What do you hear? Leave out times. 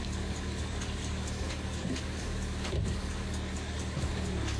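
Hyundai Elantra engine idling steadily, heard from behind the car.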